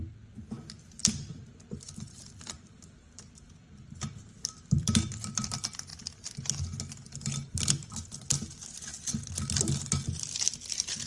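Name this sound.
tap water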